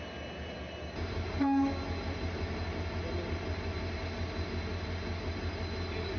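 A heavy diesel engine comes in about a second in and runs with a steady low throb; just after it starts there is a short, loud horn toot.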